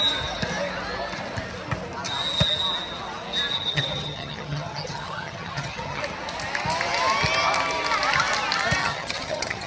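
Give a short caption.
A volleyball being struck by hands during a rally.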